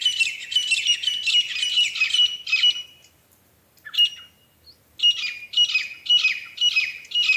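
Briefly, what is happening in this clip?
Grey francolin calling.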